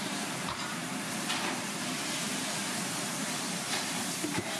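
Steady fast-food kitchen background noise, a constant machine-like hum and hiss with a couple of faint knocks and clatter.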